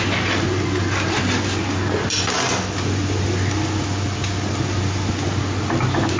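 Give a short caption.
A spoon clatters and knocks against a cooking pan while upma is stirred, over a faint sizzle.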